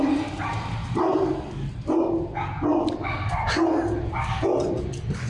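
Large dogs barking repeatedly, about seven barks at roughly one a second.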